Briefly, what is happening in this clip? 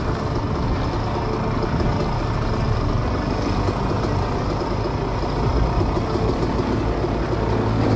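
Dirt bike engine running continuously while being ridden along a trail.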